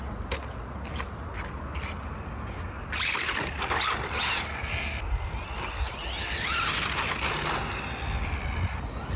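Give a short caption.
Small electric toy RC car driving on concrete: its motor and tyres come and go in louder spells as it speeds up and slows, over a steady low rumble.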